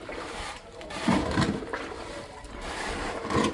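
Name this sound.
shovel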